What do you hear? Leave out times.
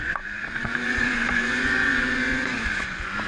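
Snowmobile engine running under way, revving up and down again and again as the throttle is opened and eased off, over a steady hiss of track and snow.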